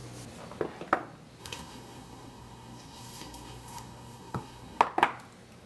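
High-heeled sandals knocking and clacking on a hard floor as bare feet step out of them: a couple of knocks about half a second in, then three sharper clacks around four to five seconds in, over a low steady hum.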